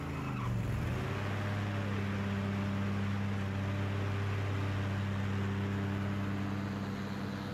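Ariens riding mower's 20 horsepower V-twin engine running. Its note dips and recovers about half a second in, then holds steady.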